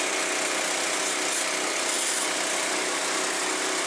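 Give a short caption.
Diesel Kawasaki Mule side-by-side and the small gasoline engine driving its rear sprayer's pump, both running steadily as the vehicle drives slowly across a field.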